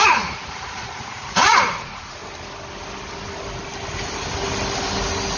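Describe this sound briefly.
Short bursts of a power tool with a socket running in flywheel bolts: four brief spins, each dropping in pitch as the motor winds down.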